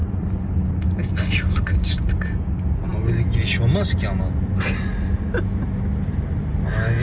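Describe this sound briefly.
Steady low rumble of road and engine noise inside a moving car's cabin on a motorway.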